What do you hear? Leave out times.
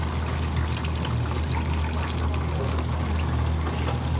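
Ramen-shop kitchen working noise: a steady low hum under a constant hiss of running and pouring water, with a few sharp clinks.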